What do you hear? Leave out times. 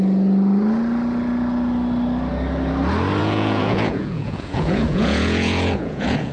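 Jet ski engines running over choppy water.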